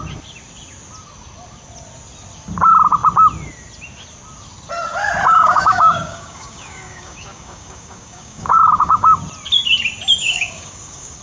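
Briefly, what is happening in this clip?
Wild zebra dove cooing.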